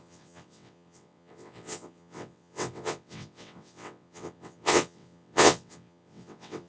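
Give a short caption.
Irregular sharp clicks and knocks of the LCD TV panel's plastic and metal frame parts and glass being handled and fitted together.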